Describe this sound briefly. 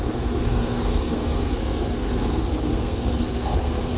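Steady high-pitched insect chorus over a low rumble.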